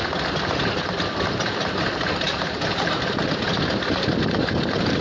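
Steam engine running, its valve gear and motion making a steady clatter of quick clicks and knocks.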